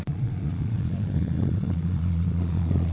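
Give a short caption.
Ford GT40 replica's engine idling steadily with a deep, even note.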